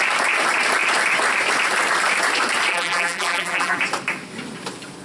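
Small audience applauding, a dense spread of claps that thins out and dies away about three and a half to four and a half seconds in, leaving a few scattered claps.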